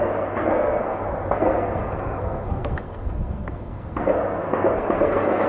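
Canadian National diesel freight train passing over a creek bridge: a steady low engine hum under a rough rumble that jumps louder and softer in sudden steps, dipping briefly about three and a half seconds in.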